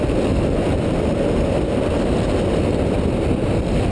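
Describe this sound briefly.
Street luge wheels rolling fast over cracked asphalt, a loud steady rumble heard from the rider's helmet.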